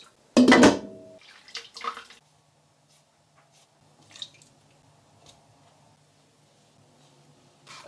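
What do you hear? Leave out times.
Home kitchen cooking sounds: knocks and clinks of pots, a wok and utensils, and water sloshing.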